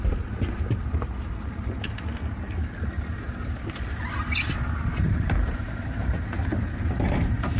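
A boat engine idling, a steady low rumble, with scattered light knocks and a louder clatter about six and a half seconds in.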